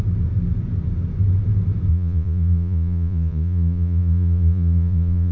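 A car driving along a road, heard from inside the cabin: a steady low rumble of engine and tyre noise.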